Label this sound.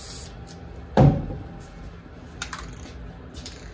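spray paint can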